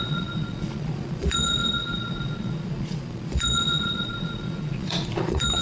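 A spoon clinks against a glass jar while stirring a drink. There are three ringing strikes about two seconds apart, each with a short bell-like ring, and a lighter tap just before the last one.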